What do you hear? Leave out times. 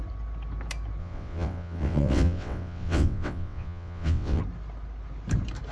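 Irregular knocks and clunks of boots on the rungs of a roof-top tent's ladder and gear being handled as someone climbs down off a pickup truck.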